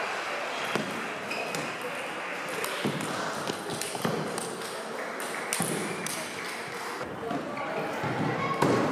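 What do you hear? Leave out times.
Table tennis rallies: a celluloid-type ball clicking in quick succession off bats and table, over voices echoing in a sports hall.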